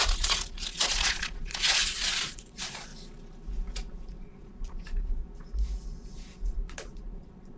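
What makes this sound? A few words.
card packs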